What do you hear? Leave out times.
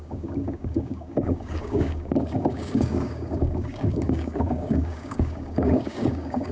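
Sea water sloshing and splashing against a fishing kayak's hull on choppy water, with paddle strokes, heard as a continuous uneven wash with many small irregular splashes.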